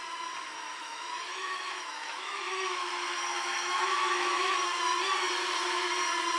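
Small quadcopter drone's electric motors and propellers whining as it hovers and manoeuvres, the pitch wavering up and down with the throttle. It grows louder about halfway through, and the pitch dips briefly near the end.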